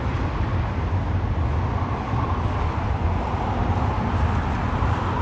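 Steady distant jet-engine noise from airliners taxiing at the airport, a continuous rumble with a broad roar that swells slightly twice.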